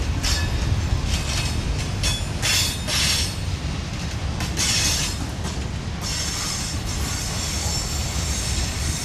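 Freight cars rolling through a curve. There is a steady low rumble of wheels on rail, with irregular clicks and clanks in the first half. From about six seconds in comes a sustained high-pitched wheel squeal, typical of flanges grinding on curved track, as the last cars pass.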